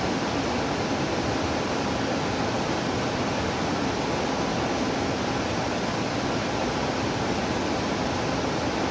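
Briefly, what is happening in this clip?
Small waterfall spilling over a rock ledge into a pool: a steady, unbroken rush of falling water.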